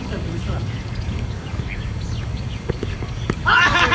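Open-air quiet with faint scattered chirps, then near the end a sudden loud burst of high, wavering calls, with a few sharp clicks around it.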